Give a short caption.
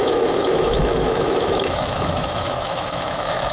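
A Homedics Soothing Sounds machine playing a recorded running-water sound through its speaker, a steady hiss.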